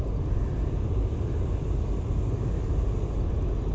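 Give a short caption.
Steady low rushing rumble of water pouring through the spillway, unbroken throughout.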